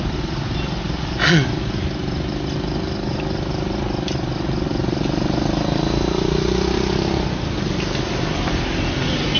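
Steady low rumble of a running engine. About a second in there is one short, loud squeak that falls in pitch.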